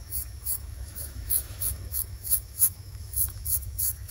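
Straight razor scraping hair and stubble off a scalp in short, quick strokes, about three a second.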